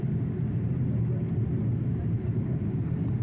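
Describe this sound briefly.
Steady low rumble of a Boeing 787-8 airliner in flight, engine and airflow noise heard inside the cabin.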